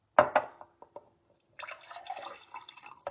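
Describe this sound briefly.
Glassware and dishes clinking and knocking as they are handled: several separate strikes, some leaving a short ringing tone.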